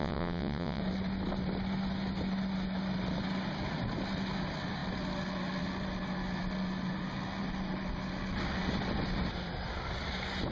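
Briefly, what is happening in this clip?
Caterpillar bulldozer's diesel engine running steadily as it pushes dirt along a trench, with wind rumbling on the microphone.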